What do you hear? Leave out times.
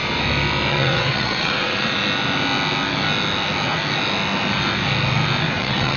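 Electric dog grooming clippers running with a steady buzz, shaving a Shih Tzu's coat down.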